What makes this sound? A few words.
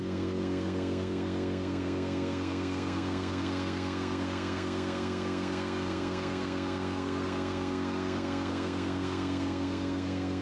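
outboard motor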